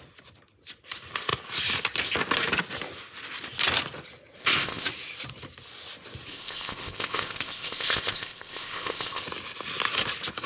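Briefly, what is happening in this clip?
A square sheet of origami paper being folded and creased by hand.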